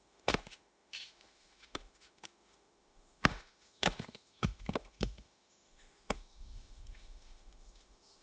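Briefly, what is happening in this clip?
A wooden baton hammering the spine of a Schrade Frontier SCHF37 survival knife to split a piece of wood.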